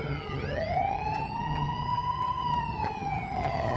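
A siren wailing in one slow sweep: its pitch falls, swings up and holds, then slides slowly down again. A single sharp knock sounds just as it begins.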